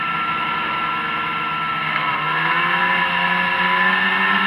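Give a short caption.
Snowmobile engine revving up.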